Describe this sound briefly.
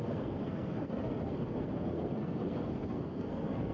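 Steady wind rush buffeting the microphone on a moving motor scooter, with the scooter's running and road noise blended underneath.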